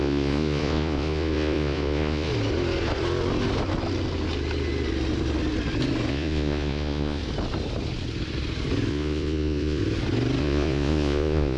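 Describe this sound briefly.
Motorcycle engine running under way, its pitch rising and falling as the throttle is opened and closed.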